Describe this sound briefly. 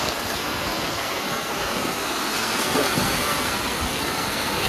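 Steady rushing of river water, with low wind rumble on the microphone.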